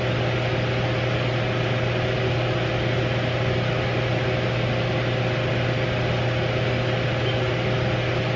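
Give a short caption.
Steady mechanical hum with a low drone, a couple of faint steady tones above it and an even hiss, unchanging throughout.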